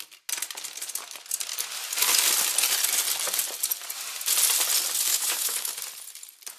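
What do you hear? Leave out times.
Loose plastic Lego pieces dropping and clattering onto one another.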